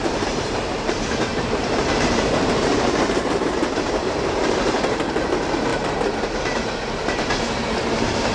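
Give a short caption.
Norfolk Southern freight train's hopper cars rolling past at speed: a continuous rumble and rattle of steel wheels on rail, with repeated clickety-clack as the wheels cross the rail joints.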